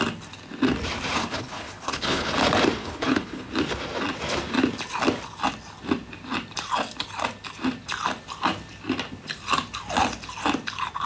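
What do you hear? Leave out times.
Crushed ice being bitten and chewed: a dense, uneven run of sharp crunches, with a few louder bites.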